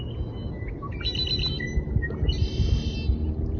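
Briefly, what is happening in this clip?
Riverside birds calling.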